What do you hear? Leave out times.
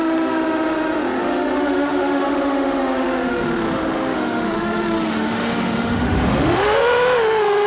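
EMAX RS2206 2300KV brushless motor spinning a propeller in flight, giving a loud whine that sags slowly in pitch.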